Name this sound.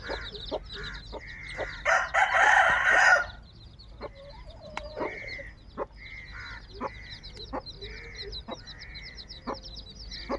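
chicken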